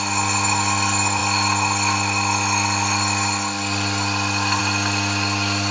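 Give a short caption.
Small electric workshop machine running steadily with a constant motor hum.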